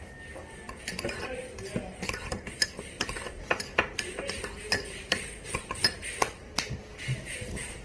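Light, irregular clicks and taps of small hard objects, two or three a second.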